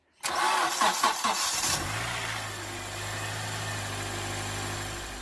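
Honda Accord Euro's 2.4-litre i-VTEC four-cylinder engine started for the first time after fitting an Injen short ram intake. The starter cranks for about a second and a half, then the engine catches and settles into a steady fast idle of about 1,500 rpm.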